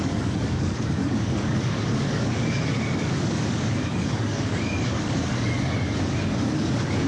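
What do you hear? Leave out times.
Family roller coaster train running along its steel track, heard from on board: a steady low rumble of the wheels and cars.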